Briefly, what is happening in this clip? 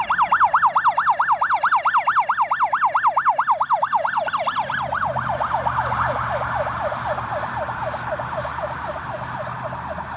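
Responding fire apparatus sirens.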